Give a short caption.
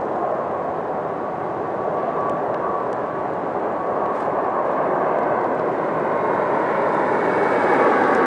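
Engines of a Boeing 757-200 jet on landing approach with its gear down, a steady jet roar that grows louder as the aircraft nears, with a faint whine through it.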